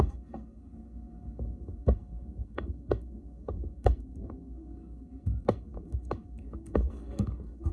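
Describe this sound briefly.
Small metal repair tools clicking, tapping and scraping on an iPhone 6s display assembly and its metal shield plate: irregular sharp clicks, a few of them louder.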